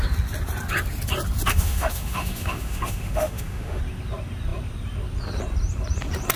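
A dog whimpering and giving short yips, repeatedly, over a low steady rumble of wind.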